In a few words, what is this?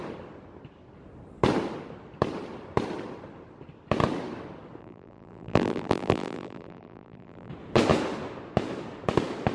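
fireworks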